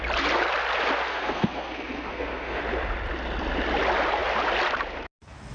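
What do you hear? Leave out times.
Steady rushing of a fast-flowing river.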